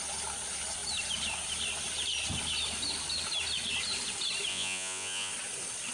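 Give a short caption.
Steady flow of water with birds chirping over it.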